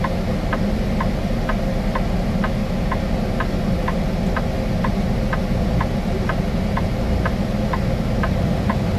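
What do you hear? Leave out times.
Vehicle engine running, heard from inside the cab.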